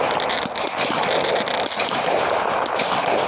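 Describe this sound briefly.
Aerial fireworks bursting in a dense, continuous run of bangs and crackle.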